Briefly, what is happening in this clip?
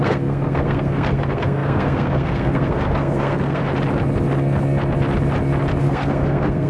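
Speedboat engine running at a steady pitch at cruising speed, with water rushing and spraying off the hull and wind buffeting the microphone.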